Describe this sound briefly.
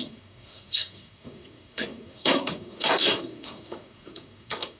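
Irregular clicks, scrapes and rustles of hands working a clothes dryer's plastic manual timer and its wiring, pulling spade connectors off terminals and pushing them onto the new timer's pins.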